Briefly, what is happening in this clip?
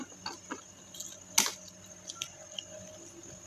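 Close-up eating sounds: chewing crispy fried chicken skin and rice eaten by hand, with scattered sharp clicks and crunches.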